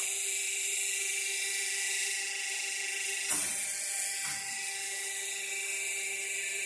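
Hydraulic power pack of a semi-automatic paper plate making machine running, a steady high-pitched whine. A single knock comes a little under three and a half seconds in.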